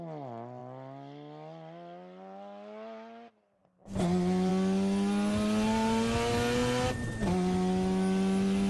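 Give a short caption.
Tuned Mazda RX7 FD's single-turbo rotary engine at full throttle through a quarter-mile run, its pitch climbing through each gear and dropping back at each upshift.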